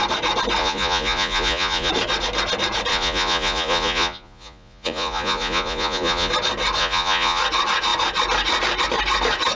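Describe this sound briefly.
Flat hand file rasping back and forth across the aluminium crankcase half of a two-stroke dirt bike, knocking down a high spot left by a weld repair. Steady filing strokes, broken by about six short pauses.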